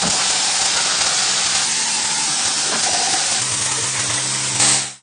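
Gravity-feed paint spray gun hissing steadily as it sprays grey primer, with a low hum underneath. The hiss swells near the end, then cuts off suddenly.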